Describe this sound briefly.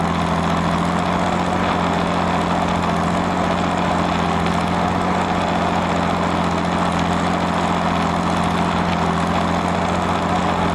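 Allis-Chalmers WD45's six-cylinder diesel engine running steadily under load while pulling a plow through stubble.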